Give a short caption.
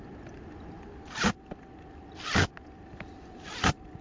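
Footsteps in flip-flops on a plywood subfloor.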